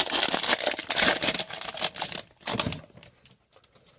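Foil trading-card pack wrapper crinkling as hockey cards are slid out of it. It is a rapid run of crackles and clicks that dies away about two and a half seconds in.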